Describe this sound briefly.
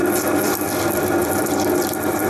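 Myford ML7 lathe parting off an aluminium bar with a high-speed steel parting blade: a steady cutting hiss and chatter over the lathe's running hum.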